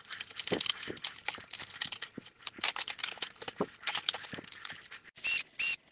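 Small screws and plastic parts being handled, clicking and rattling on a work mat. About five seconds in, a cordless drill-driver whirs in short trigger pulses, about three a second, as a screw is driven into the 3D-printed plastic.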